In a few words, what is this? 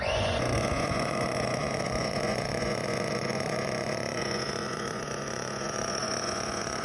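nitro RC engine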